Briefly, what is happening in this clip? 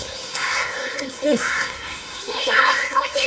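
Crows cawing in the background.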